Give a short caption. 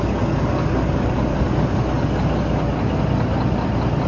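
Scania P380 truck's diesel engine running steadily at idle. It is louder.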